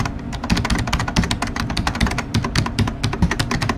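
A fast, irregular run of light clicks, many a second, with no real pause.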